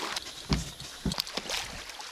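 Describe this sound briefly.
Water splashing and sloshing around a kayak.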